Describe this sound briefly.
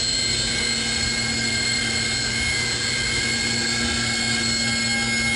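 Small iPhone-controlled toy helicopter's electric motors and rotors running steadily, a high whine made of several steady tones over a low hum.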